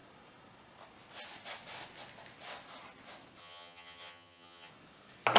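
Fingers rubbing blue masking tape down onto a model sailplane wing in a series of short scratchy strokes, then one loud rip near the end as the tape is pulled up from the surface.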